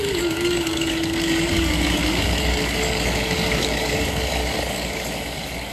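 Boeing Stearman biplane's radial engine and propeller droning in flight over a rushing haze. The pitch dips a little about half a second in and comes back up about two and a half seconds in, and the sound fades gradually near the end.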